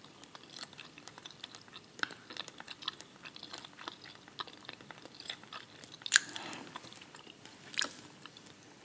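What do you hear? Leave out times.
Close-miked chewing with irregular sharp crunches and clicks, a few of them much louder than the rest.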